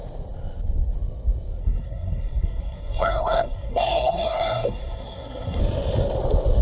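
Wind buffeting the microphone as a low, uneven rumble, with two high-pitched wordless calls from a child about two and a half and three and a half seconds in.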